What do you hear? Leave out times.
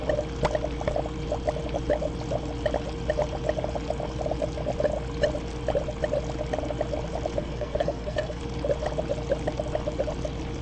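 Aquarium water bubbling and trickling continuously, a dense patter of small splashes over a steady hum.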